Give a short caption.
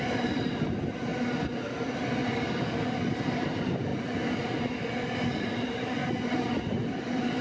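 Loaded coal train's hopper wagons rolling past at speed: a continuous rumble and clatter of wheels on the rails, with a steady ringing tone held over it.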